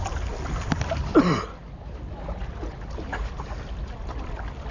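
Steady low rumble of a boat engine running nearby, with a brief cry whose pitch falls, about one and a half seconds in.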